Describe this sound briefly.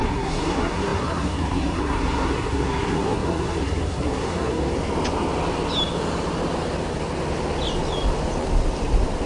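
A car on the move, with a steady low engine and road hum.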